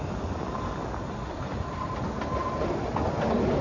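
Kalka–Shimla narrow-gauge toy train running at low speed: steady rumble and clatter of the coach wheels on the track, with a faint thin wheel squeal through the middle. The running noise grows louder near the end.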